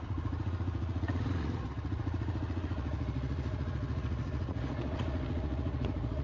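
ATV engine idling close up with an even pulsing beat, easing down slightly about one and a half seconds in and then holding steady.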